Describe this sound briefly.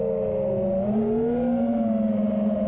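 Brushless motors and propellers of an Armattan Rooster FPV quadcopter with Cobra 2207 2450KV motors, heard from the camera on board.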